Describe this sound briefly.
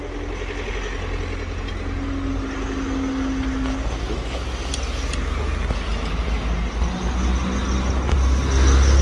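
Level crossing barrier lifting.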